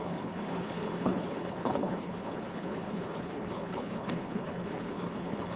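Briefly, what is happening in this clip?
A cloth rubbing over the steel of Channellock tongue-and-groove pliers, with scattered clicks and knocks as the metal pliers shift on the slab.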